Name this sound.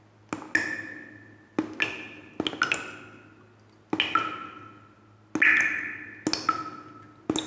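pings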